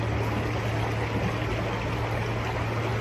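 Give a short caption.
Creek water running steadily, an even, unbroken rush of flowing water, with a steady low hum underneath.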